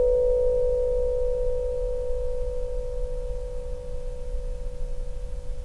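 Yamaha vibraphone's final chord ringing on: several steady pitches slowly die away, and one middle note outlasts the rest.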